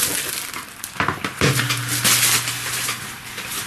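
Plastic shrink-wrap foil crinkling and crackling as it is handled and scrunched up after being peeled off a boxed disc case. The crackles are busiest in the first second and a half, then thin out and grow quieter.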